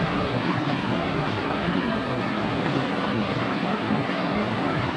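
Steady, even rushing of ocean surf and wind.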